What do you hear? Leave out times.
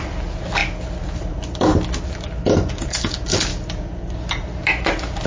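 Kitchen prep.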